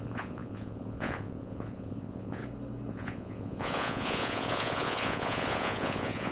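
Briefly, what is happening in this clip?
Plastic bag of shredded cheddar rustling and crinkling, with scattered light clicks, as handfuls of cheese are sprinkled over macaroni in foil pans.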